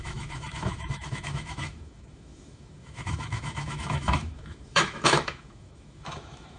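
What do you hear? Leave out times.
Toothbrush bristles scrubbing a circuit board wet with isopropyl alcohol to clean off flux residue after soldering. It comes in several short bouts of rapid scratchy brushing.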